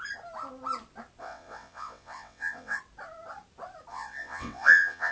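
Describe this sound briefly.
A litter of three-week-old Entlebucher Mountain Dog puppies being very noisy: many short, high cries overlapping almost without a break, with a few sharper, louder ones standing out.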